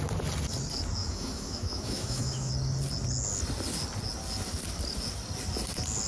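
Insects chirping faintly in a rapid, even pulse, with a few soft rustling steps through bracken near the start.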